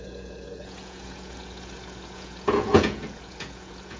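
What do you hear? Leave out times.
Thick red stew sauce bubbling in a saucepan on the stove.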